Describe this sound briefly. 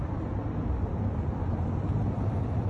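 Street traffic noise.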